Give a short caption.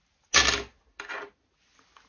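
Brittle dalgona sugar candy cracking as fingertips snap small pieces off against a tabletop.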